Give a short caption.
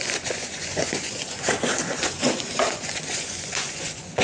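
Bubble wrap and plastic packaging crinkling as hands work at a parcel, with a few sharp clicks.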